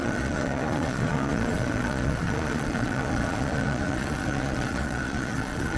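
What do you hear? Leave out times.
Electrolux LM13Q top-load washing machine in the final spin of its cycle: a steady motor hum with a few held tones, slowly getting quieter as the spin winds down.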